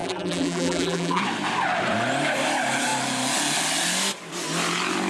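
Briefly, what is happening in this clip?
Historic rally car engines driven flat out through mountain hairpins. The pitch climbs and drops again and again with gear changes and lifts off for corners.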